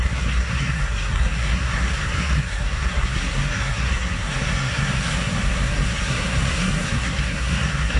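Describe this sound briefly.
Nissan Patrol GR driving steadily at road speed: a constant rush of wind over an externally mounted camera, over a low drone of engine and tyres.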